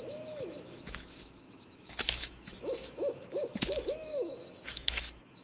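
Owl hooting in short arched calls, several in a quick series about two and a half seconds in, with a few faint knocks between them.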